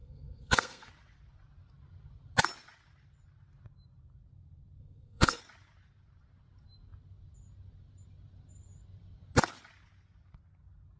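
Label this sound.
gunshot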